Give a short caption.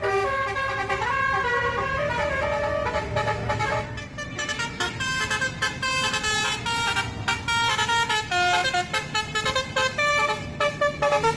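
Basuri telolet horns on a bus playing a fast tune in quick stepped notes, several sounding at once, with hardly a break.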